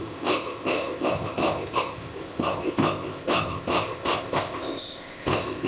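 Large tailoring scissors snipping through several layers of printed fabric, a quick run of crisp cuts about two or three a second.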